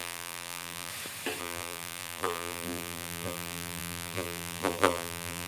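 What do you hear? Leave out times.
Chicken pieces sizzling in masala in a nonstick frying pan while a wooden spatula stirs them: a steady sizzle with irregular scrapes and knocks of the spatula against the pan.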